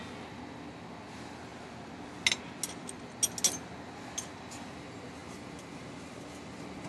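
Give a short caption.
Sharp metallic clinks and knocks, irregularly spaced, as an 18 mm wrench works on a minivan's lower rear shock mounting bolt.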